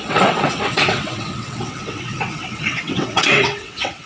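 A few knocks of metal cookware. The loudest comes about three and a half seconds in and rings briefly.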